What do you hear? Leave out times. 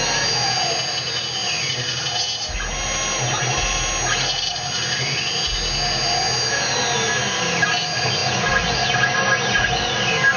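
CNC router carving a wooden bowl: a steady high spindle whine, with the stepper motors' whine gliding up and down in pitch over and over as the cutter sweeps back and forth.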